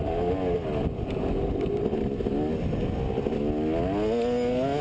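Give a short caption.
2005 Yamaha YZ250 two-stroke dirt bike engine running as the bike rides along a dirt trail, its pitch rising and falling over and over with the throttle and gear changes. A steady rush of wind and tyre noise runs underneath.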